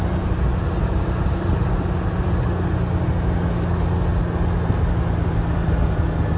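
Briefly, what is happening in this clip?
Vehicle engine and road noise heard from inside a moving vehicle: a steady low drone.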